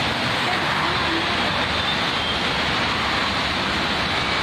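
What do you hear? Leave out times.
Steady traffic noise from a busy multi-lane highway: the tyres and engines of passing cars, buses and motorbikes blending into a continuous wash.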